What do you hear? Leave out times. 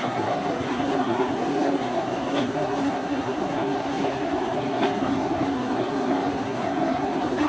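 Cotton candy machine running, its spinner head turning at speed to throw out melted coloured sugar as floss. It makes a steady, continuous hum with faint scattered clicks.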